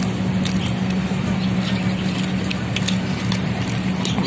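Cats chewing and crunching food scraps, with scattered small clicks, over a steady low hum.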